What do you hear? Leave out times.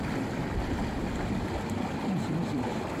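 Steady rushing of a wide, fast-flowing river.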